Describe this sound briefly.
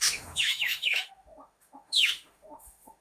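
A breeding colony of budgerigars chattering and squawking, shrill bursts of calls coming one after another with short gaps between them.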